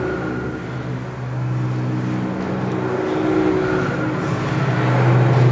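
A sound installation's steady low bass drone, with sustained higher tones fading in and out over a hiss.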